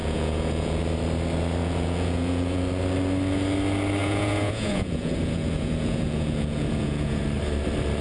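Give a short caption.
Triumph parallel-twin motorcycle engine heard from a camera on the bike.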